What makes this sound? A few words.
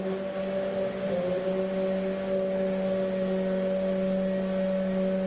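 engine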